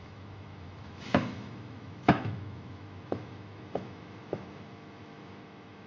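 Hard-soled shoes stepping on a wooden floor: five sharp knocks less than a second apart, the later ones quieter.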